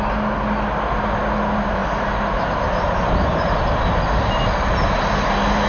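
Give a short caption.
Class 390 Pendolino electric express train approaching and running past at speed.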